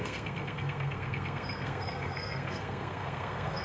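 Diesel engine of a large decorated truck running steadily at low revs, close by. A quick run of small ticks, about seven a second, sounds over the engine through the first two-thirds or so and then stops.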